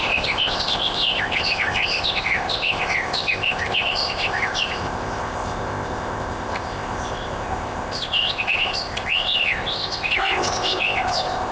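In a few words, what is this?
birds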